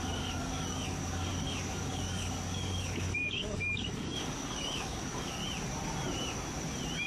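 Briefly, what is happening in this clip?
Brown bullfinches calling.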